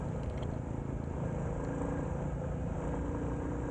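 A 350 cc motorcycle engine running steadily at cruising speed, with wind and road noise over it.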